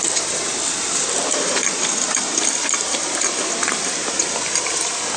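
A person chewing a bite of pizza toast close to the microphone: irregular wet mouth clicks and smacks, a few a second.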